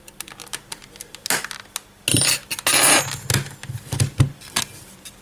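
Plastic back cover of a Sony Xperia E4 smartphone being pried off with a metal pry tool: scattered clicks and short scrapes as the cover's clips snap loose, the loudest a little before halfway through.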